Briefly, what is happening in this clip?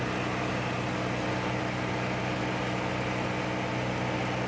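Piper Archer's four-cylinder Lycoming engine and propeller droning steadily, heard inside the cockpit.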